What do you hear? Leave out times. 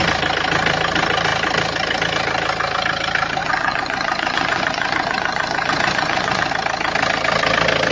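Peugeot 406's 2.0 HDi (DW10ATED, RHZ) four-cylinder common-rail turbodiesel idling steadily.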